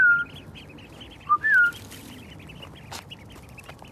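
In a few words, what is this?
duckling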